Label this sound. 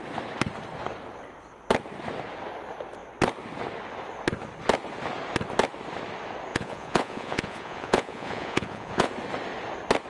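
firework cake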